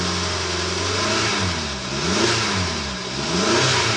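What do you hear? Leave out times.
Hyundai i45's 2.4-litre GDi four-cylinder petrol engine running, first heard under the open bonnet.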